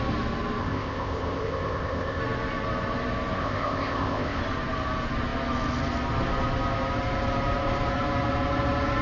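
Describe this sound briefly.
Drivetrain whine of a 1992 Mercedes-Benz O405 city bus, from its ZF 5HP500 automatic gearbox and rear axle, rising slowly in pitch as the bus gathers speed over the steady low rumble of its OM447h diesel, heard inside the cabin over the wheel arch.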